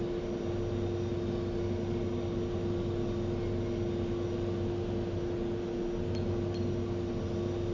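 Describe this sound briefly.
Yaskawa Motoman robot arm jogging slowly along one axis under teach-pendant control.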